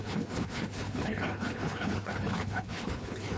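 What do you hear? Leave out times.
Cloth scrubbing and wiping back and forth over a car's plastic interior door panel, a fast, irregular rubbing.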